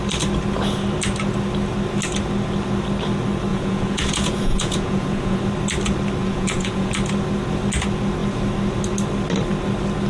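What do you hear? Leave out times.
Computer keyboard keys being typed in short, irregular clusters of clicks with pauses between them, over a steady faint hum.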